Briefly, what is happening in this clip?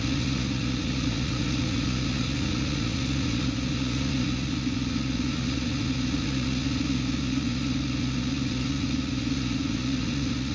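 Cessna 210's six-cylinder piston engine and propeller running steadily in flight, heard from inside the cabin: a constant low hum with a set of steady tones above it.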